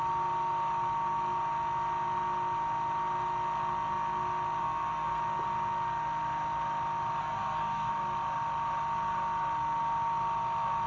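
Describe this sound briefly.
Dynamax 127 mm electric ducted fan with a TP-5850 700kv motor running steadily at low throttle, about 3,000 rpm, with a steady high whine.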